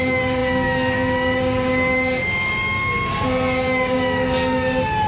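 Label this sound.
fire engine siren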